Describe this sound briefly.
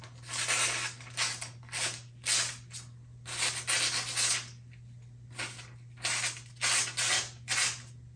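Spyderco Manix 2 Lightweight's Maxamet blade slicing through a sheet of paper in a sharpness test: about a dozen short rasping cuts in quick succession, over a steady low hum.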